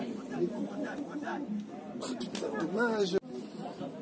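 Men's voices calling out and chattering on the sideline, somewhat quieter than the shouting just before and after.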